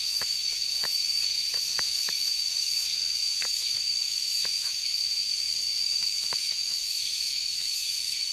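Steady high-pitched drone of insects in the forest, with short crackles of footsteps on dry leaves and twigs scattered through it.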